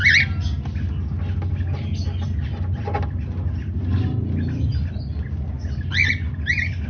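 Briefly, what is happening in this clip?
Cockatiels chirping.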